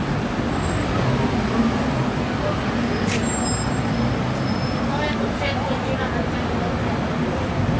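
Steady street traffic noise from passing road vehicles, with indistinct voices and a sharp click about halfway through.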